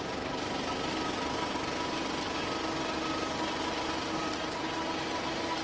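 IMAX 15/70 film projector and its film platter running: a loud, steady, fast mechanical clatter with a few steady tones in it.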